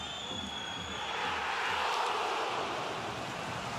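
Football stadium crowd, with a high steady whistle in the first second, swelling into a loud cheer from about one and a half seconds in as the home side scores.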